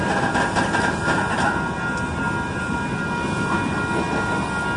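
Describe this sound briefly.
Freight train of tank cars rolling past: a steady rumble and clatter of the wheels on the rails, with a few steady high-pitched tones over it.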